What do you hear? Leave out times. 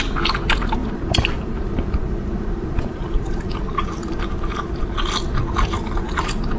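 A person biting and chewing a skull-shaped dessert close to a clip-on microphone, with crunching.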